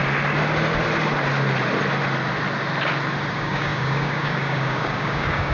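Nissan Xterra's V6 engine running steadily at low revs as the SUV crawls up a dirt and rock slope, with a noisy haze of tyres on loose ground and a few faint clicks.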